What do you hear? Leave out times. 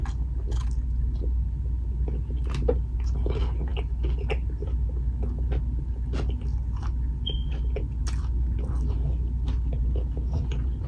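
Close-mouthed chewing of a taco: soft, irregular mouth clicks and smacks over a steady low hum.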